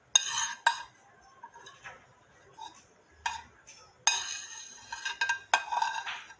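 Kitchen utensils and dishes clinking: about five sharp metallic clinks, each ringing briefly, spaced out over several seconds.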